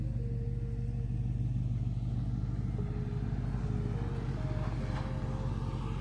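Classic 1960s Ford pickup truck's engine running with a steady, deep exhaust rumble as the truck drives past.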